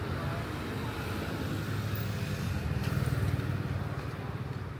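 Street traffic: passing vehicle engines and a steady road noise, the rumble swelling about halfway through and easing off near the end.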